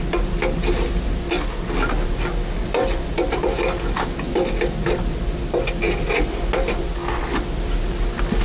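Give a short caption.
Crumpled paper rustling as it is pushed into the bell of a stainless steel bee smoker, mixed with light metal clinks and rattles of the smoker's hinged lid being worked shut; an irregular run of small crinkles and taps.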